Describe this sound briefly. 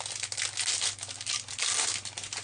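A cardboard trading card box handled with a scatter of knocks and taps.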